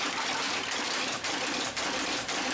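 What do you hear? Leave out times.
Monotype hot-metal type caster running as it casts type.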